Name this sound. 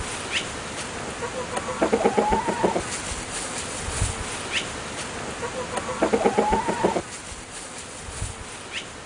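chicken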